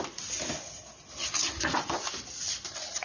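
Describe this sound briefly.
Pages of a large hardcover comic book being turned one after another.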